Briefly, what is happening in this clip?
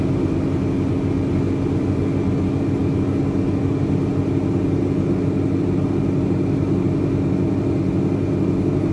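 Rear-mounted Cummins ISBe 185 inline six-cylinder diesel of a Materfer BU1115LE city bus running, heard from inside the passenger cabin as a steady engine drone.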